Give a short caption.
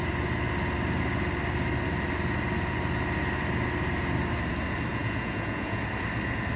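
Fire engine's engine running steadily with a low drone and several held whining tones.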